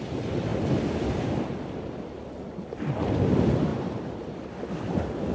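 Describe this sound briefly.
Sea waves washing onto a shore.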